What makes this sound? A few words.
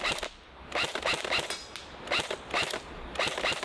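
airsoft gun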